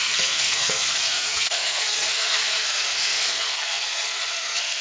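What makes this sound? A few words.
frying food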